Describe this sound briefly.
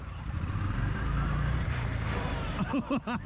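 Off-road vehicle engine running steadily at low revs.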